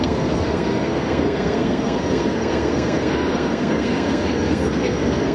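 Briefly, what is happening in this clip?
Steady running noise heard from inside an R68A New York City subway car moving at speed through a tunnel: wheels on rail and car body noise, with a thin steady high tone over it.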